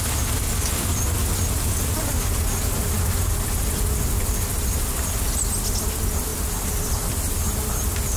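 Outdoor ambience of insects buzzing and chirping in a steady high hiss over a low rumble, with a few faint taps.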